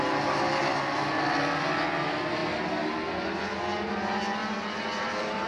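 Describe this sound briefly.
Several racing motorcycles running at high revs on the circuit, their engine notes overlapping and rising and falling in pitch as they pass and change gear.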